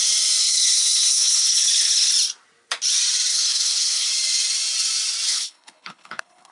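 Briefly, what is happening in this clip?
Electric retract units on a homemade quadcopter landing gear whirring with a faint whine as they swing the legs up and down.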